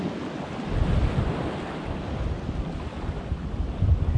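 Sea waves washing, with wind buffeting the microphone in irregular low gusts.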